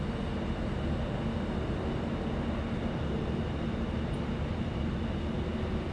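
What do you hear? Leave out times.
Steady low hum of vehicle engines running, with steady high-pitched insect calls over it.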